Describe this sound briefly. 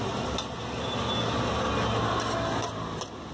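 Metal spatula tapping and scraping on a plastic plate in a series of sharp clicks, over steady street traffic noise.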